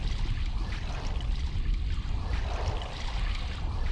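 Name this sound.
swimming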